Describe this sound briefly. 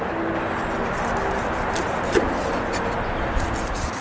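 Large chef's knife chopping through a shark's tail onto a wooden cutting board.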